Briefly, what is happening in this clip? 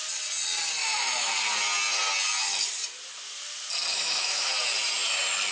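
Angle grinder cutting steel. After a few handling knocks.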